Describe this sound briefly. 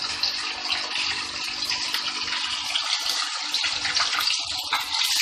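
Chicken pieces frying in hot oil in a pan: a steady sizzling hiss, with a few clicks and scrapes of a metal slotted spoon against the pan as the fried pieces are lifted out.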